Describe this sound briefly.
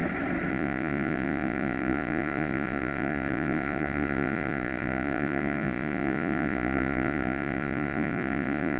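Offshore powerboat engines idling, an even, unchanging hum.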